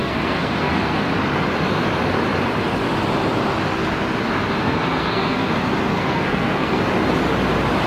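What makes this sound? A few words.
jet engine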